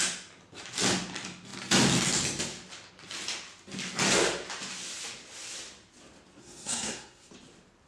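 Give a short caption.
Cardboard shipping box being opened by hand, its flaps pulled open and rubbed in a series of irregular scraping, rustling bursts.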